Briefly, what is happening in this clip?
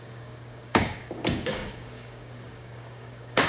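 Vinyl floor planks being handled and laid into place on the floor.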